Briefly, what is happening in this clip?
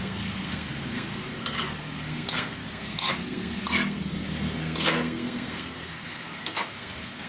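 Ladle scraping and knocking against a wok as pieces of boiled pork intestine are stir-fried, with sizzling underneath; about a dozen sharp scrapes at uneven intervals over a steady low hum.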